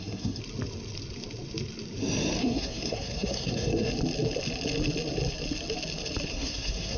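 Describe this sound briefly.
Underwater water noise on a diving camera's microphone: a continuous low churning with bubbling.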